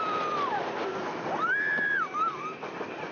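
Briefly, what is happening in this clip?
Riders screaming on a steel roller coaster as the train runs through its loop, over the steady rumble of the train on the track and rushing wind.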